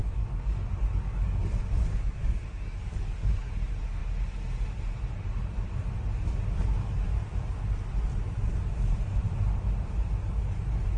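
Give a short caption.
Car engine and tyre noise heard from inside the cabin, a steady low rumble while driving slowly along a rough, narrow tunnel road.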